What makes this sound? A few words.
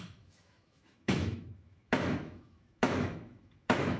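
bangs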